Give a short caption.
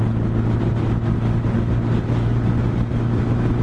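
Sinnis Outlaw 125cc motorcycle engine running steadily while cruising, heard from the rider's seat with wind and road noise rushing past.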